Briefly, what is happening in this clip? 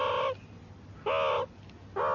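An animal calling: about eleven short honking calls with a clear pitch over a steady low hum.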